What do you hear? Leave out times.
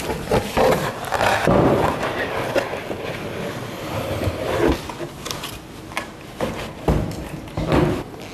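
A cardboard shipping carton being opened by hand: packing tape picked and peeled, flaps folded back and cardboard rustling and scraping, with scattered knocks as the boxes are handled.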